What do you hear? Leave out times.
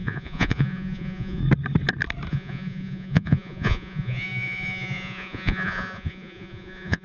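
Mondial Shake thrill ride in motion: a steady low hum from the machinery under repeated sharp knocks and rattles as the seat swings.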